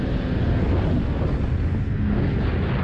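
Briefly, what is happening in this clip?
Snowmobile running steadily at speed, its engine drone mixed with heavy wind noise on the microphone.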